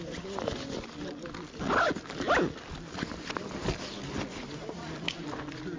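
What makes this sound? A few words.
zipper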